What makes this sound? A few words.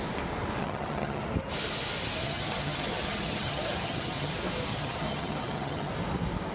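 bus air brakes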